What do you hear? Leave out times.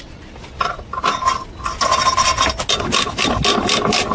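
Hand-tool work on a lawn mower's blade assembly: metal parts knocking and clicking, with runs of rapid rasping clicks as the blade bolts are tightened.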